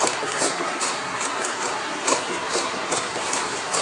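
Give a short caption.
Tailor's scissors cutting through folded blouse fabric along a chalk line.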